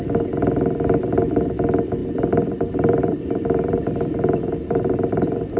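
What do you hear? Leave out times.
Steady mechanical hum with rushing, churning water, the sound of a lure-test flow tank circulating water past a spinning spinnerbait.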